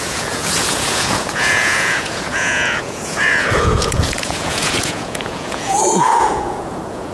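A few short calls in the first half, then a man's voice calling out once, loud and falling steeply in pitch, a wordless morning exclamation.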